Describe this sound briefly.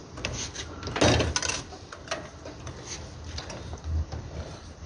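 Irregular metallic clanks and clicks from an iron-wire cutting machine being worked by hand at its feed and cutter mechanism, over a low steady hum.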